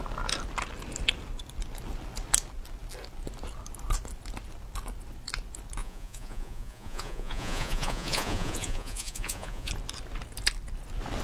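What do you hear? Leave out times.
Close-up eating of spicy stir-fried snails in the shell: repeated sucking and chewing.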